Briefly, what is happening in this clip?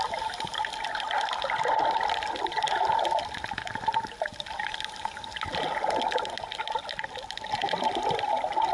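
Underwater sound through an action camera's housing: water gurgling and sloshing around it.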